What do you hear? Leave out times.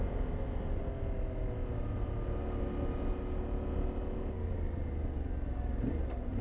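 Motorcycle engine under way.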